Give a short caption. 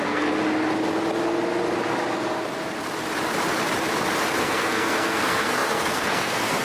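A car driving through traffic, heard from inside a car: engine tones rise and fall over steady road noise.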